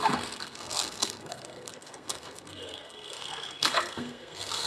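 Clear plastic packaging bags rustling and crinkling as they are handled, with a few sharp clicks in between, the sharpest a little before the end.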